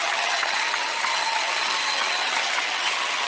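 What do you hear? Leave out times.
A large crowd applauding, a dense patter with individual sharp claps standing out.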